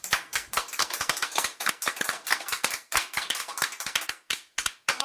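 Hand clapping from a small group, dense and fast at first, then thinning to a few last claps near the end.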